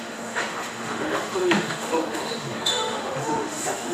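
Voices chattering in a large gymnasium, with several sharp thumps of a ball bouncing on the gym floor.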